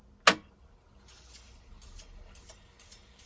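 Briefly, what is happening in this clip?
TEAC X-10R reel-to-reel tape deck.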